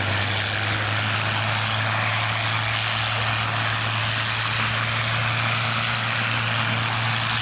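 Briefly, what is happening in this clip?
A P-51 Mustang's Merlin V12 engine running steadily at low power on the ground.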